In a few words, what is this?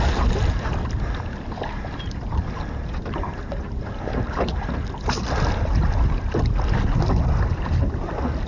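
rowboat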